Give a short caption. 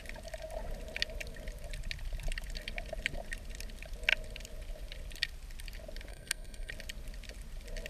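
Underwater reef ambience: a constant crackle of scattered sharp clicks.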